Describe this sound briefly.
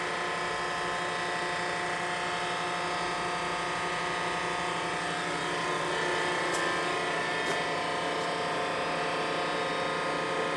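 Hose crimper's Enerpac electric hydraulic power unit running steadily, a hum with a mix of steady whining tones.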